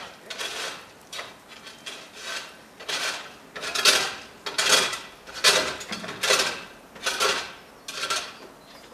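A series of short scraping strokes, about one a second, louder in the middle and stopping about eight and a half seconds in.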